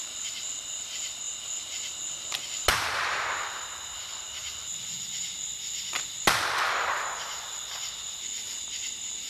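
Bow-shot exploding arrows: twice, the soft snap of the bowstring is followed about a third of a second later by a sharp bang as the arrow strikes the target and fires a powder-only .410 shotgun shell on its tip, each bang echoing briefly. Another bowstring release comes right at the end. Crickets chirp steadily throughout.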